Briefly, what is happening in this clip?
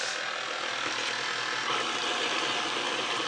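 KitchenAid stand mixer running steadily, its motor and gearing whirring as the beater mixes thick cheesecake batter in the stainless steel bowl.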